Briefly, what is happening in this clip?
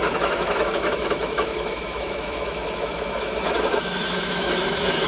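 Drill press driving a step bit through square steel tubing: a steady metal-cutting grind and chatter as the bit works its way up to a 1-inch hole.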